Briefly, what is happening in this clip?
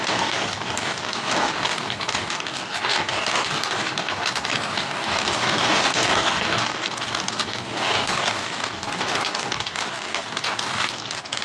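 Thousands of wooden matches burning in a packed sphere: a dense, steady crackling and fizzing, dotted with many small sharp pops.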